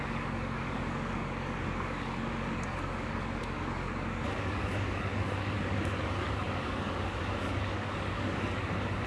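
An engine running steadily, a low hum over a constant background noise, its tone shifting slightly about four seconds in.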